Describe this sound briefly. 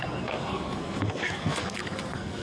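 Water splashing and sloshing against the side of a boat as a large musky is held in the water for release, with irregular sharp splashes and knocks.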